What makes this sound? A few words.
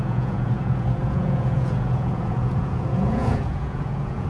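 car exhaust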